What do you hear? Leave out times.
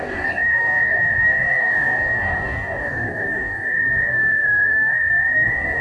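Wind rushing and buffeting over the camera microphone in flight under a tandem paraglider.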